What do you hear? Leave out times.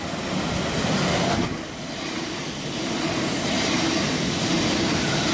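Thameslink Class 700 electric multiple unit passing close by at speed.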